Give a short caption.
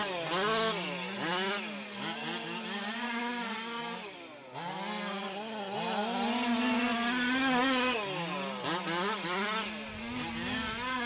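Small two-stroke engines of 1/5-scale HPI Baja RC cars running laps.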